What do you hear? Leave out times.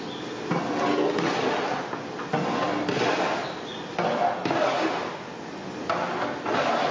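A long metal stirring paddle scraping and knocking against a large cooking pot as raw marinated chicken pieces are turned over.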